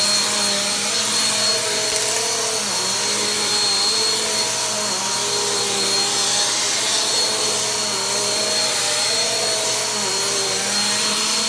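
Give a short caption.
Vacuum cleaner running on carpet: a steady motor whine.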